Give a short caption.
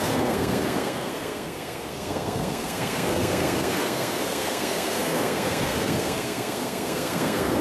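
Ocean surf: waves breaking and washing in.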